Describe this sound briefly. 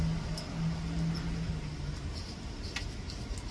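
A knife scraping bark from a ringed atemoya branch.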